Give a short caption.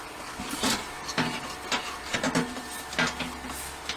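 Irregular knocks and clicks of objects being handled, some sharper and louder than others.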